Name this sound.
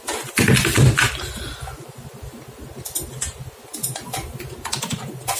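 computer keyboard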